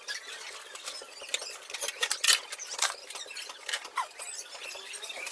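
Hands handling the loose wiring harness and connectors behind a scooter's removed front cowl, making a string of small irregular clicks and rattles, with a few short high squeaks.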